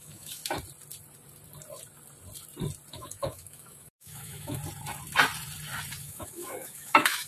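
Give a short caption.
A spoon scrapes and clinks against a steel bowl as egg batter is poured onto a hot oiled cast-iron tawa.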